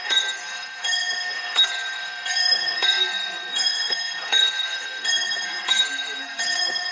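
Small bell of a Black Forest automaton shield clock, struck over and over, about every three-quarters of a second, as the carved monk figure rings it. Each stroke rings on into the next.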